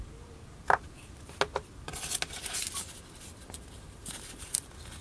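A CB09 drag-blade vinyl cutter drawn by hand across a scrap of vinyl on a cutting mat: a few sharp taps, then a scratchy scoring sound for about a second as it makes a short test cut for blade depth. Then light clicks and crinkling as the vinyl sheet and its backing paper are picked up and flexed.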